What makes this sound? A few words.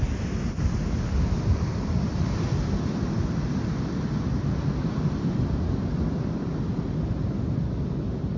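ocean surf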